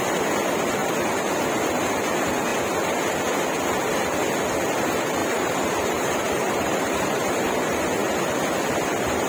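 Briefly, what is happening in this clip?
Steady rain falling, an even rushing hiss with no breaks or gusts. A thin, steady high-pitched hiss runs through it.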